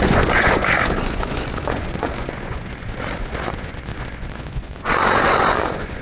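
Mountain bike ride on a dirt trail picked up by a GoPro Hero5 Black's microphone: a steady rumble of riding noise with scattered clicks and rattles, and a loud rustling hiss about five seconds in that lasts under a second.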